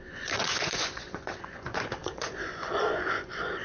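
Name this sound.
snack bag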